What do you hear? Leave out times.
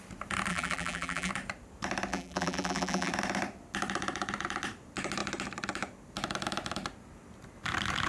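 Typing on a custom gasket-mounted mechanical keyboard with a 1.5 mm aluminium plate, lubed Naevy r1.5 switches and DMK Dolch keycaps, resting on a leather deskmat.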